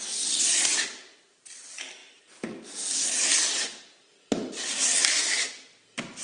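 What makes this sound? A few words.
paint scraper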